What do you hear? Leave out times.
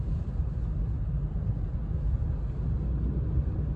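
Steady road noise inside a moving car on a rain-soaked road: tyres on wet pavement and the engine, mostly low in pitch, with rain coming down.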